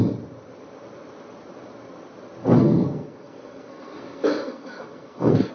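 A woman's short, breathy vocal outbursts close on a handheld microphone, four of them a second or two apart, the one near the middle the loudest, with the start of a spoken word at the very end.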